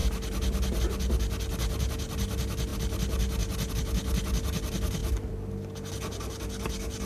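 Fast back-and-forth rubbing strokes as a small RC car suspension part is smoothed by hand to take off excess material and polish it, pausing briefly about five and a half seconds in.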